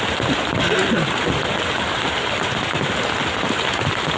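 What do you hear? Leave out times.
Steady rain falling: an even hiss with many separate drops ticking close by.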